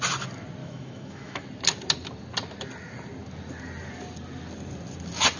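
A few sharp metallic clicks and clinks, spread out and irregular, the loudest about one and a half seconds in and again near the end, as a steel socket and its wrench are seated on the oil strainer screen cap of a scooter engine and turned to tighten it.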